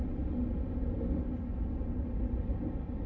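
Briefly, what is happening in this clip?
JR West 221 series electric train running at speed on the Nara Line, a steady rumble and hum of the running gear with irregular clicks of the wheels over the rails.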